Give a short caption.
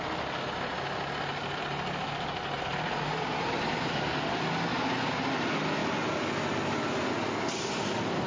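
Fire truck engine running as the ladder truck pulls away.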